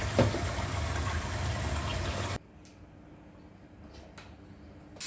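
Kitchen tap running hard into a plastic tub of rice as the rice is rinsed; the water cuts off abruptly about halfway through. After a quiet stretch, oil starts sizzling in a hot grill pan just before the end.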